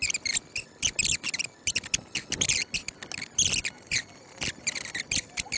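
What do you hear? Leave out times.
Typing on a computer keyboard: quick, irregular runs of keystrokes, with short pauses between runs.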